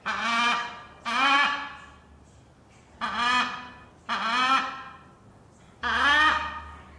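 A parrot squawking: six calls, each under a second and coming in rough pairs, each starting suddenly and tailing off.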